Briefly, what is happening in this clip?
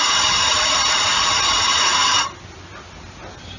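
Compressed air hissing steadily through an air engine's valves and lines.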